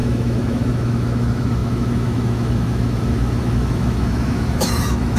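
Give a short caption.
Propeller airplane engine drone heard inside the cabin: a steady low hum of constant pitch over a wash of engine and air noise.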